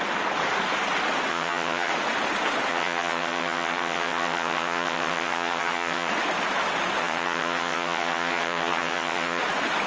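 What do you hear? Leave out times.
Flowing river water rushing over rapids.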